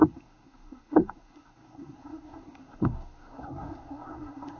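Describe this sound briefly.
Underwater sound picked up by a camera on a speargun: a steady droning hum.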